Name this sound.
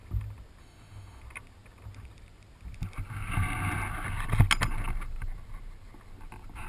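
kayak hull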